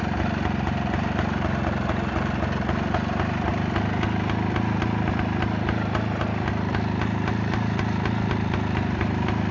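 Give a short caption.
Small motorcycle engine idling steadily, with a regular ticking running through it.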